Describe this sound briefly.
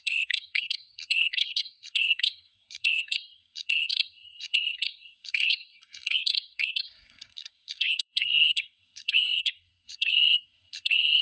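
Ashy tailorbird giving its aggressive fighting call.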